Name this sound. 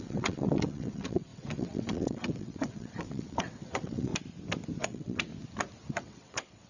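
footsteps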